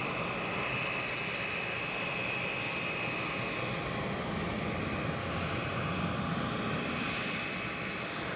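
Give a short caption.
A 1965 North American Sabreliner 40A's twin turbojet engines running at taxi power: a steady jet whine with several high tones over a constant rush.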